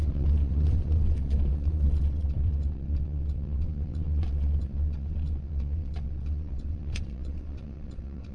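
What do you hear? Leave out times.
Car engine and tyre noise heard from inside the car while driving on city streets.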